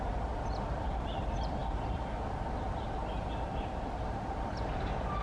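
Steady rumble of a passenger train approaching in the distance, with small birds chirping now and then over it.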